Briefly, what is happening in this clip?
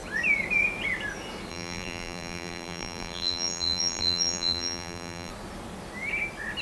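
Small songbirds singing in the background.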